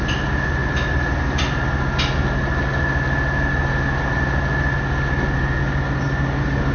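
Truck crane running: a steady diesel engine hum with a high, steady whine over it, and a few light clicks in the first couple of seconds.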